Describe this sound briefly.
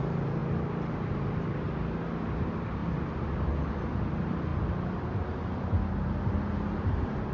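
Steady outdoor traffic noise from road vehicles.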